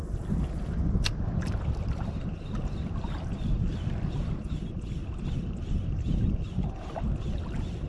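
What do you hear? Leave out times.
Wind buffeting the microphone over water sloshing around a wading angler's legs on a shallow reef, a steady low rumble.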